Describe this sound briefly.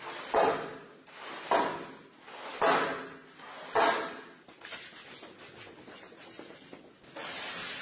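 Wet shag rug being squeegeed.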